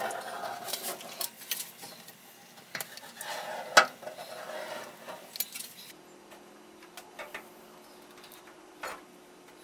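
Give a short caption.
Metal caulking gun clicking and clattering as seam sealer is squeezed into the floor-pan seams of a truck cab.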